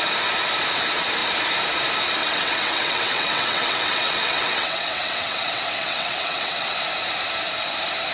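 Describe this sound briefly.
F-35B Lightning II's F135 turbofan engine running on the ground.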